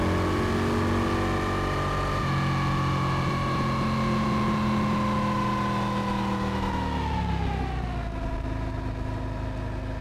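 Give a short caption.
Stock 2024 Harley-Davidson Milwaukee-Eight 117 V-twin running on a chassis dynamometer for a baseline power run.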